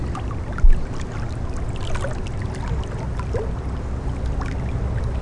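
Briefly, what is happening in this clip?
River water trickling and lapping around a half-submerged log, over a low steady rumble.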